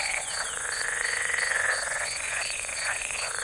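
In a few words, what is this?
frogs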